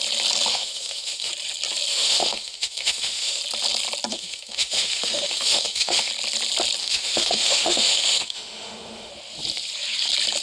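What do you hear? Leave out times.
Grainy concrete crumbled by hand into water in a steel bucket: gritty crunching, with showers of grains splashing into the water.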